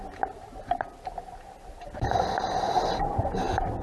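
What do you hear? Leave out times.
Scuba diver's exhaled bubbles from the regulator, heard underwater.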